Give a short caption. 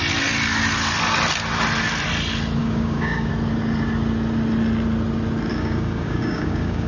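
Automatic wood round-bar sanding machine running, with a loud grinding hiss from the sanding heads and dust spout as wooden bars feed through.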